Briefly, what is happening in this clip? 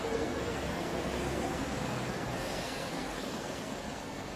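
Mexico City Metro Line 8 rubber-tyred train pulling out of the station and moving away, its running noise a steady rush that slowly fades.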